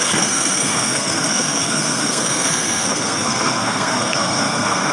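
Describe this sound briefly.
Lit camping stove burner hissing steadily, with a steady high-pitched tone above it and a couple of faint clicks.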